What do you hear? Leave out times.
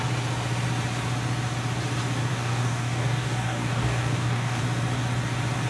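A vessel's engine running steadily with a deep, even drone, over a continuous rushing hiss of water.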